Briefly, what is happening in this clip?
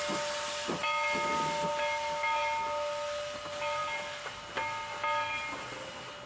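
Two-foot gauge steam locomotive B&SR #7 getting under way.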